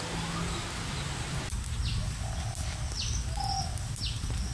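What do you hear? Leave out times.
Small wood fire of dry sticks and palm frond crackling.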